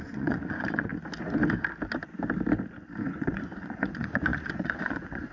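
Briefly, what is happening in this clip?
Muffled underwater sound picked up by a GoPro in its housing on a lobster trap on the seabed. It is a low, even rumble scattered with many small irregular clicks and knocks.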